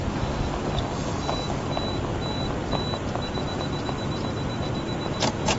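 Camera self-timer beeping, a thin high-pitched beep repeated evenly and then faster from about three and a half seconds in, ending with a shutter click about five and a half seconds in, over a faint steady rumble.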